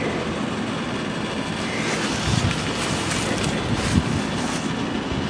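Steady outdoor background noise with no clear source, with a few faint brief sounds in the second half.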